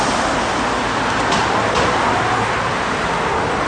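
Steady background road traffic noise, an even hum with no single vehicle standing out, and two faint ticks near the middle.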